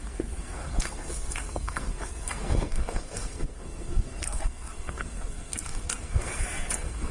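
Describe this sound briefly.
A person biting and chewing spoonfuls of soft cream-filled mousse cake, with many small wet mouth clicks and smacks.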